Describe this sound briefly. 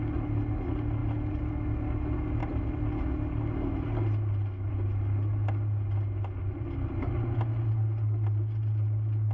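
ATV engine running as it drives along a rough dirt trail. Its note shifts several times as the engine speed changes, with a couple of brief dips in level.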